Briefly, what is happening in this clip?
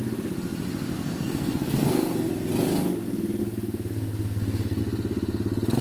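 Lenka MXGP 20 mini trail bike's 110cc four-stroke automatic engine running at idle, with the throttle blipped several times so the revs rise and fall back.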